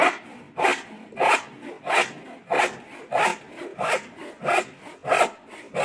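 Hand saw cutting wood in regular back-and-forth strokes, about one and a half strokes a second.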